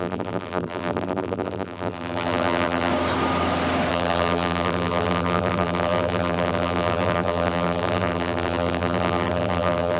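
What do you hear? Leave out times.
Motorboat engine running steadily under way, with water rushing past the hull and wind on the microphone.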